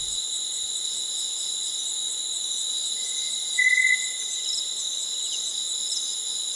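Night chorus of crickets and other insects: steady high-pitched shrilling at several pitches at once, with one short, louder trill a little past three and a half seconds in.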